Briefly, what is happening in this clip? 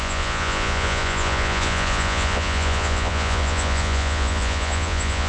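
Land Rover Discovery 1's 300Tdi four-cylinder turbo-diesel engine running steadily under way on a dirt trail.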